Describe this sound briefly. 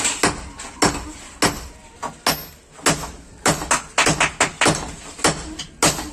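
Hammers striking red-hot steel on an anvil during hand forging.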